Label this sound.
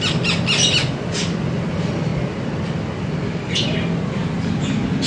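parakeet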